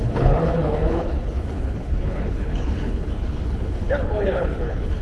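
Airport terminal background: a steady low rumble with snatches of voices nearby, once about half a second in and again near the end.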